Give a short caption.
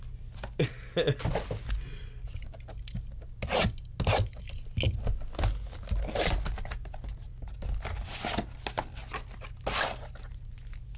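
Trading card pack wrappers being torn open and crinkled by hand in irregular bursts.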